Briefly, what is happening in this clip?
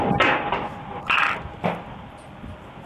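A run of rifle shots at a shooting range, about eight sharp reports with echoing tails.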